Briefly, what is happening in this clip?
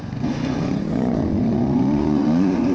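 Enduro dirt bike engine under load on a rough off-road track, revving up and down over and over as the throttle is opened and closed.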